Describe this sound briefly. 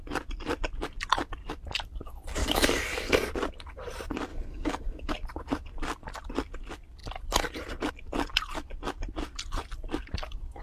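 Close-miked crunchy chewing of a mouthful of food, a dense run of small crunches.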